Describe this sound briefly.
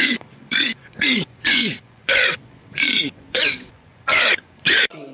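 A person belching on command in a quick series of about ten short burps.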